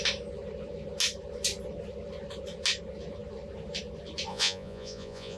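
Metal multimeter probe tips tapping and scraping on the pins and contacts of a camera's flex cable and chip: about half a dozen short, sharp, irregular ticks over a steady low hum.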